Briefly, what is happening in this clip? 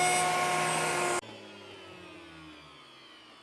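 Table-mounted router spinning up to a steady high-speed whine.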